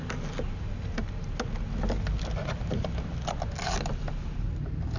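Handling noise inside an RC speedboat's hull: small plastic clicks, knocks and rustles as hands work the yellow battery connectors and the battery strap, with a short rasp about four seconds in. A steady low rumble runs underneath.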